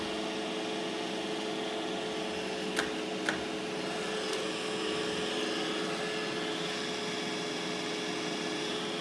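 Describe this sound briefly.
iRobot Roomba i7+ robot vacuum running on a hardwood floor: a steady motor whine with the hum of its suction and brushes.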